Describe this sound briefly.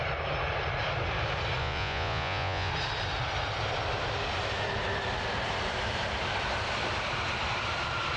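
Boeing 767-300 airliner landing.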